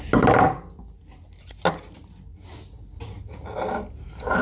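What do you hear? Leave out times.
Handling noise from a car-stereo wiring harness: bundled wires and plastic connectors rustling and knocking in the hands, with a few sharp clicks.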